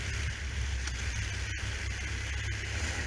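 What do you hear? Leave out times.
Racing kart engine running steadily under load, recorded onboard the kart, with a steady hiss over it.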